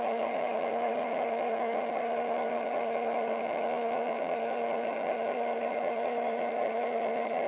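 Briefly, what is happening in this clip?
O-gauge model freight train running steadily past: double-stack cars' wheels rolling on the track, with a steady hum.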